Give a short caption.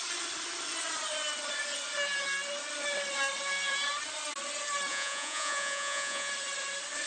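A power tool cutting wood: a loud motor whine over a hiss of cutting.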